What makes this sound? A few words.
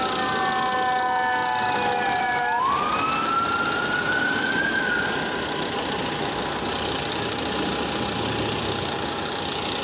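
fire truck siren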